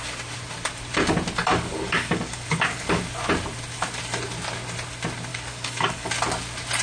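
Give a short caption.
Chopsticks tapping and scraping against a frying pan as crab-stick pancakes are turned, in irregular clicks over a faint sizzle of frying, with a steady low hum underneath.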